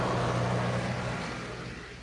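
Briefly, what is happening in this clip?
A motor vehicle passing by on the road.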